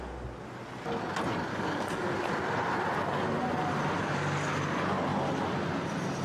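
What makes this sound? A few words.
vehicle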